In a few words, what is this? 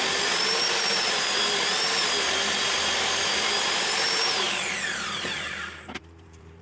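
drill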